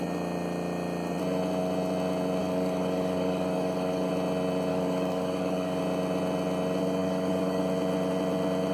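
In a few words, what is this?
cooling fan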